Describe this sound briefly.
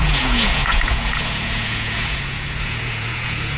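Jet ski engine running, its pitch rising and falling several times as the throttle is worked.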